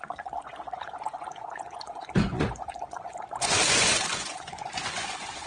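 Dry ice chunks bubbling and crackling in water in a mug, a dense run of fine pops as the ice gives off fog. A dull thump comes about two and a half seconds in, and a louder rush of noise follows about a second later.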